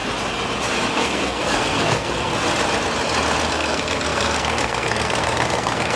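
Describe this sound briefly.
1976 Pontiac Grand Prix engine idling steadily, heard as a low, even running sound.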